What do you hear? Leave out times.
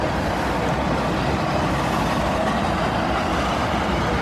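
Steady rumble of heavy vehicles running.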